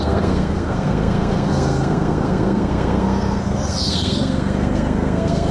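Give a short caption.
Four-stroke go-kart engine running under throttle on track, a steady drone with small rises and dips in pitch.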